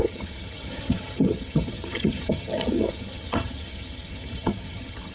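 Wooden spatula stirring thick, actively fermenting blackberry-and-grape must in an enamel pot, knocking against the pot about eight times, the loudest knock about three and a half seconds in.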